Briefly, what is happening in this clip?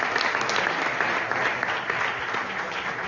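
Audience applauding steadily.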